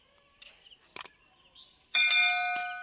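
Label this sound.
bell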